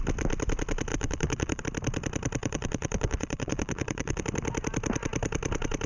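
Planet Eclipse CS2 paintball marker firing a long, rapid, evenly spaced stream of shots, with no pause.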